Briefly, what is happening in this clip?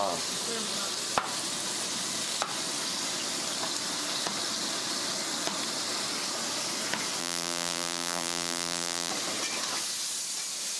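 Chunks of pork sizzling steadily in oil in a wok over a gas burner, with a metal spatula now and then scraping and tapping against the pan as they are stirred.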